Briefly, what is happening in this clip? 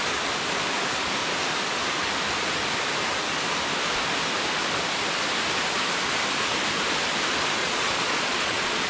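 A narrow mountain waterfall pouring down a rock face onto stones and into the stream below: a steady, even rush of falling water.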